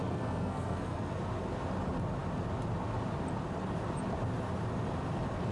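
Steady road noise of a car driving at highway speed, heard inside the cabin: tyres and engine running evenly.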